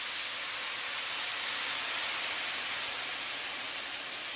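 Chicken broth pouring in a steady stream from a pitcher into a wide pan of toasted rice, splashing as the liquid fills the pan; the sound eases off near the end.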